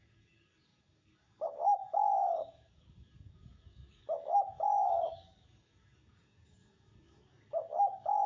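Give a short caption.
Spotted dove (derkuku) cooing persistently.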